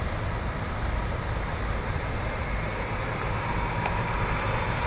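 Diesel engine of a Volvo concrete mixer truck running steadily as the truck drives slowly.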